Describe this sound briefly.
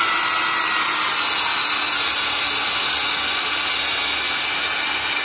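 Handheld wet diamond core drill running with water feed, its 3/4-inch core bit grinding down into concrete around a steel wedge anchor. The motor whines steadily, its pitch lifting briefly several times as the bit cuts.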